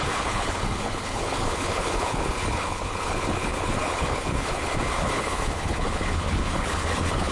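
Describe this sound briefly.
BMW K1200R Sport's inline-four engine running on the move, its pitch slowly rising and falling with the throttle, under heavy wind buffeting on the microphone.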